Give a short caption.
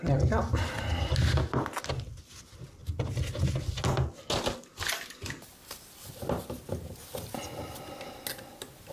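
Gloved hands cutting the outer sheath off electrical cables with a utility knife at a wall back box: scraping and slicing of the plastic sheath, rustling of the cables and gloves, and scattered knocks of the cables against the box.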